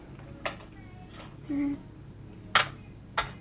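Three sharp plastic clicks from a handheld game spinner being handled and spun, one early and two close together near the end.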